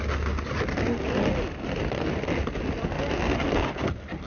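Latex balloons rubbing and squeaking under hands as a twisted red balloon collar is worked onto a balloon sculpture, with scattered small clicks over a steady low rumble.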